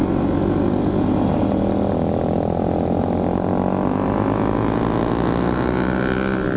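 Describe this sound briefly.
Motorcycle engine running while riding, over low road and wind rumble.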